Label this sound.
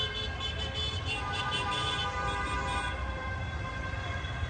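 car horn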